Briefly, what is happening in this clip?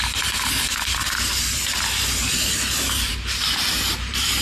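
Aerosol spray paint can spraying black paint onto a car's steel floor pan: a steady hiss in several bursts.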